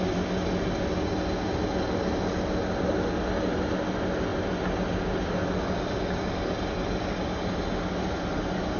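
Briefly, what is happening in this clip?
Steady hum of a standing MRT train with its doors open, mostly its air-conditioning and onboard equipment.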